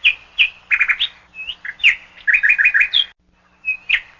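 A small songbird chirping: a string of short, sharp chirps at uneven spacing, with a quick run of about five in a row midway.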